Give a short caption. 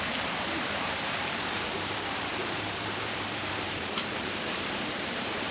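Fountain jets splashing into a shallow pool.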